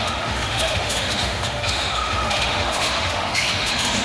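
Basketball being dribbled on a hardwood court, the bounces heard over steady crowd noise in a packed arena.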